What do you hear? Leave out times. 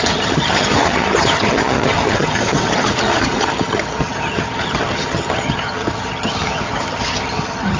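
Hoofbeats of a Friesian mare trotting on a sand arena.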